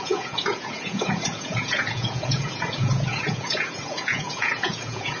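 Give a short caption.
Steady rain falling, with many close drops and drips ticking on the potted plants and the wet balcony floor.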